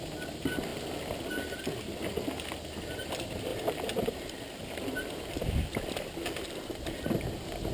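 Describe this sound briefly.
Mountain bike on a dirt trail: tyres rumbling over the ground with scattered rattles and clicks from the bike.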